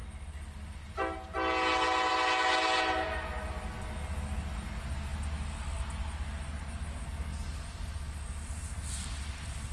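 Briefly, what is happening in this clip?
CSX ES40DC diesel locomotive 5295 sounding its air horn for a grade crossing: a long blast, a short toot and another long blast.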